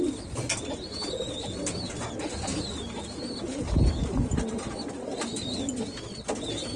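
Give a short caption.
Domestic pigeons cooing over and over in low, throaty warbles.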